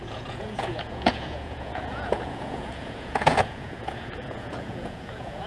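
Skateboard clacks and knocks on concrete: a sharp one about a second in and a louder cluster about three seconds in, over a low rumble.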